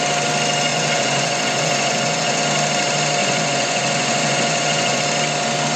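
WM210V benchtop metal lathe running under power, with a carbide insert taking a cut along a steel shaft: a steady hum with a higher constant whine over the hiss of cutting. It cuts off suddenly near the end.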